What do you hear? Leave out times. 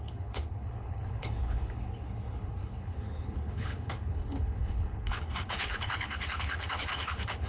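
Pressure flaking a Flint Ridge flint biface with an antler flaker against a leather pad: scattered sharp clicks as flakes snap off the edge, about a dozen in all.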